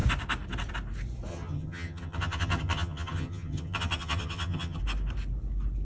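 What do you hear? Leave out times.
A coin-shaped scratcher rubbing the coating off a scratch-off lottery ticket, faint and quick, in runs of rapid back-and-forth strokes with short pauses between the spots being uncovered.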